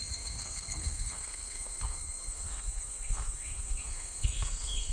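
Cicadas singing in a steady, high-pitched chorus, with irregular footsteps crunching on a gravel riverbank and a few short rising chirps in the second half.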